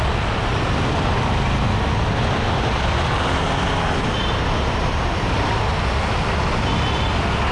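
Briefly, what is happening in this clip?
Steady city road traffic, with cars and trucks running past and a continuous low rumble.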